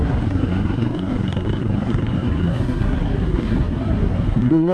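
Steady wind and road noise of a motorcycle ride, with the bike's engine running under it. A man's voice starts near the end.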